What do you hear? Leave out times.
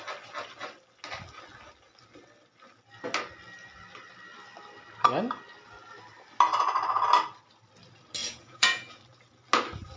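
A metal spoon scraping the inside of a tin can.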